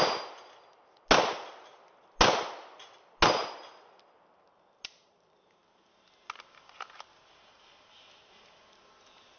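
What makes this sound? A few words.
pistol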